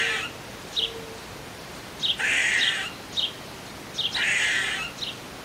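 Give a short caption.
Gray squirrel giving its harsh, buzzy alarm calls.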